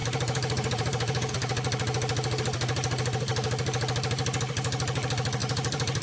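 A 1986 Honda TRX200SX air-cooled single-cylinder four-stroke engine idling steadily on choke just after a cold start, with a rapid, even exhaust beat.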